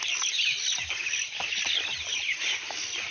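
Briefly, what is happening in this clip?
Birds chirping.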